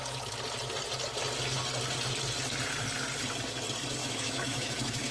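Tap water running in a steady stream into a metal cooking pot in a sink, filling it.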